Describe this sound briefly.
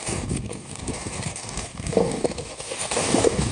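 Gladiolus bulbs tumbling and rattling out of a perforated bag into a black plastic nursery pot, with the bag crinkling, a dense run of small clicks and rustles.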